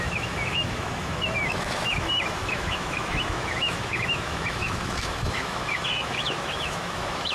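Birds chirping: many short, quick chirps, several a second, over a steady low background noise.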